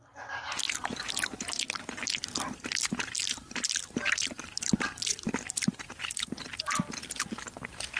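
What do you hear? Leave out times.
A kitten chewing and smacking on chunks of wet cat food.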